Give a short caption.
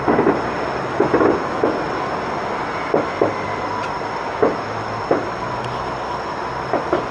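Distant fireworks going off.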